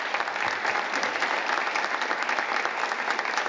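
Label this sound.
applause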